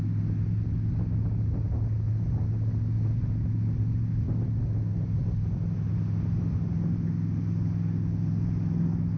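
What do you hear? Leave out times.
Motorboat engine running steadily at planing speed, a constant low drone over rushing water and wind noise.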